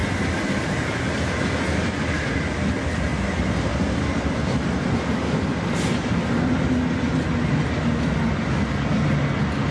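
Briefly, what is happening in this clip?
An Amtrak passenger train led by a GE P42 Genesis diesel locomotive pulls slowly into the station, with a steady heavy rumble of the diesel engine and rolling wheels. Double-deck passenger cars follow with rail and wheel noise.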